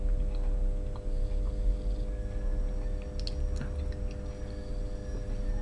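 A man chewing a cracker with his mouth closed: faint crunches and wet mouth sounds, a few small clicks near the middle, over a steady low hum.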